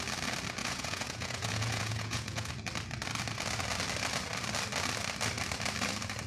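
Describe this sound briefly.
Selfie Moment hybrid ground fountain firework spraying sparks with a continuous noisy hiss.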